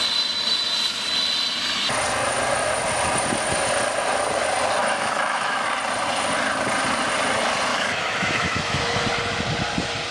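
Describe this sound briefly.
Trauma helicopter (Eurocopter EC135) running at full power as it lifts off and climbs away: turbine whine over heavy rotor noise.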